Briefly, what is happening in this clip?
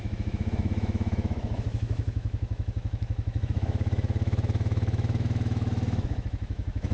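Honda Rancher 420 ATV's single-cylinder four-stroke engine running at low trail speed, its note rising and falling with the throttle as it crawls over rocky ground.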